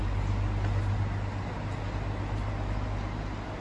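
Low engine rumble of a nearby road vehicle over outdoor traffic noise, the rumble fading about one and a half seconds in.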